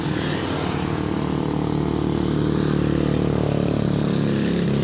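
A road vehicle's engine running close by, its pitched hum growing louder through the middle and changing pitch about four seconds in.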